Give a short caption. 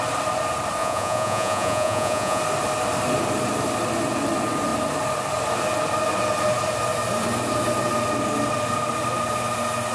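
Automatic carpet washing machine running: a steady motor whine in several pitches over the hiss of water spraying and brushes scrubbing a wet carpet.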